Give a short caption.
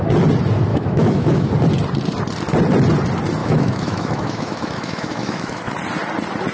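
Fireworks (vedikettu) exploding.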